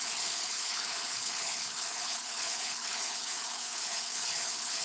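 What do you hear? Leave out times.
Electric hand mixer running steadily at one speed, its beaters whisking a creamed mixture of ghee, oil and sugar in a glass bowl: a constant motor whirr with a steady hum.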